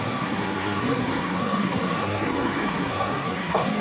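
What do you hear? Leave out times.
Steady room hum from a running machine.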